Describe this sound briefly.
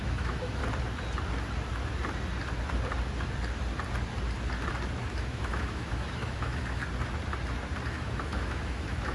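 Steady summer rain falling, a continuous hiss with a dense patter of individual drops striking close by.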